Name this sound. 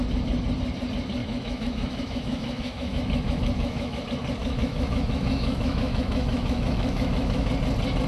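locomotive engine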